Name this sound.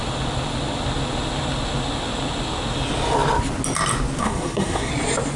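tweezers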